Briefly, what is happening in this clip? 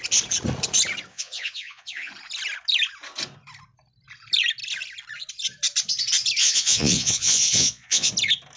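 A flock of budgerigars chattering and chirping, in loud bursts with short lulls between them.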